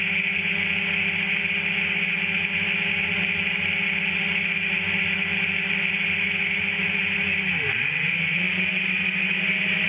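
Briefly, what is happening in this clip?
A racing miniquad's four Racerstar 2205 brushless motors and propellers whine at a steady pitch.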